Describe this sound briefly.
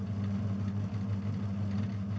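Metal lathe running at a steady speed, turning a steel shaft between centres with the tool plunged into the cut; a loud, even motor-and-drive hum.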